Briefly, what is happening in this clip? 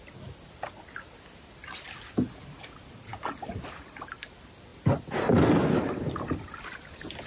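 Canoe paddle strokes, the paddle splashing and dipping in calm water.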